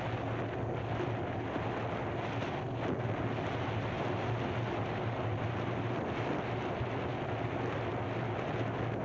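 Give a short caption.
A steady low drone, like an engine or motor running continuously, over a rushing noise.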